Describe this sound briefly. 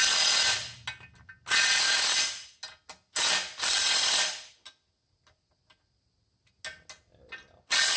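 Cordless power driver running the flex plate bolts into the crankshaft flange of a Cummins diesel and snugging them down.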